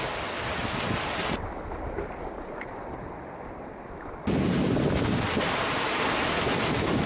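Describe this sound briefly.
Sea waves washing over shore rocks, with wind buffeting the microphone.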